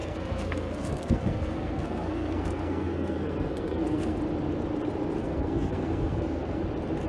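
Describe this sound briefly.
Tractor engine idling steadily.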